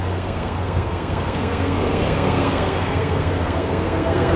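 Motor vehicle engine running with a steady low hum; a higher engine note comes in about two seconds in and grows louder toward the end.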